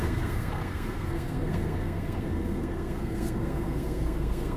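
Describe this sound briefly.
Mercedes-Benz O550 Integro bus's diesel engine running under way, a steady low drone.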